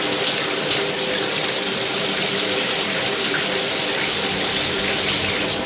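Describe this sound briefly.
Kitchen tap running into a stainless-steel sink while steel dishes are washed under the stream.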